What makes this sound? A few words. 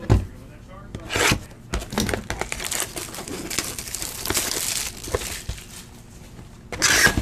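card pack wrapper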